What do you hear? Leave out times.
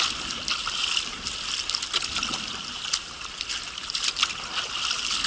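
Water trickling and splashing around a sea kayak being paddled, with drips off the paddle and small waves against the hull. The splashing comes in many small ticks.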